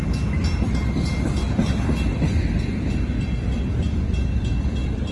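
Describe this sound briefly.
Freight cars of a slow Portland and Western train rolling past on the rails, a steady low rumble.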